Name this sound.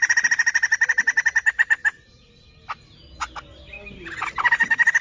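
laughingthrush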